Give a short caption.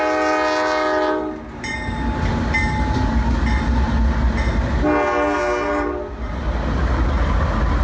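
A Norfolk Southern freight train's lead GE diesel locomotive sounds its chime horn in a series of separate blasts, long and short, as it approaches a grade crossing.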